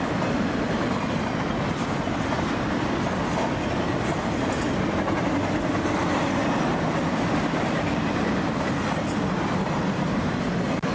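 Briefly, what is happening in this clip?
Intermodal freight train of flatcars loaded with highway trailers rolling past close by: a loud, steady rumble and clatter of steel wheels on the rails, with clickety-clack over the rail joints.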